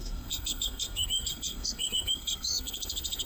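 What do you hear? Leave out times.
Male bluethroat singing.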